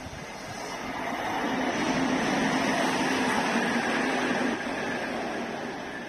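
Direct Rail Services locomotive passing close by at speed, its sound building to a peak with a steady low hum and a higher whine over the rush of wheels on rail, then dropping away about four and a half seconds in as it moves off.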